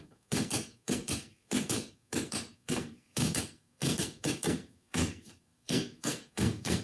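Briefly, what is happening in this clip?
Tap dancing: the metal taps of tap shoes striking a mat laid over carpet.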